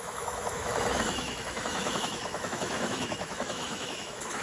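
Amtrak Northeast Regional passenger train passing close by at speed on electrified track, a loud rumble of wheels on rail. It builds as the locomotive arrives, peaks about a second in and stays loud as the cars run past.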